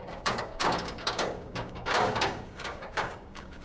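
A gate being unfastened and opened: a quick, irregular run of knocks and rattles, the loudest about one and a half seconds in.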